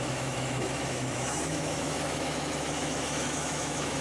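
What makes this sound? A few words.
diesel engine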